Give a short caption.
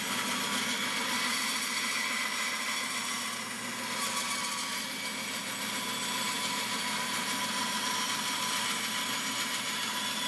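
Band saw running with its blade cutting a straight line through a piece of wood, a steady rasping saw noise over the motor's hum.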